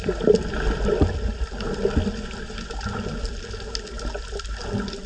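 Underwater sound picked up by a submerged action camera: a muffled rush and gurgle of water with scattered small clicks and pops.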